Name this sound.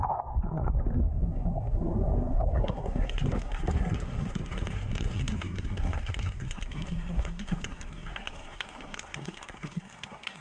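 underwater ambience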